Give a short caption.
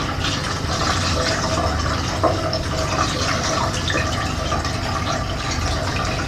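Diesel fuel poured slowly from a glass jug into a Racor fuel filter funnel and running through into a glass flask below, a steady trickling pour with a few small clicks; the funnel holds back any water as the fuel passes.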